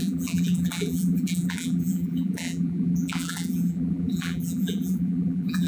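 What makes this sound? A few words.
salt grinder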